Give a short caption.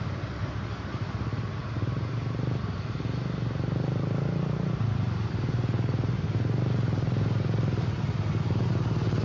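Diesel engines of heavy self-loader trucks, loaded with excavators, running at low speed.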